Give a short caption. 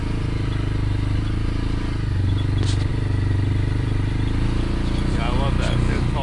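Off-road vehicle engine running steadily while under way, with a few short sharp knocks and brief voices over it.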